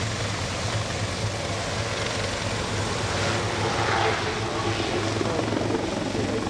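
Royal Navy Westland Lynx HMA.8 helicopter passing low overhead: steady rotor and twin-turbine engine noise with a constant low beat.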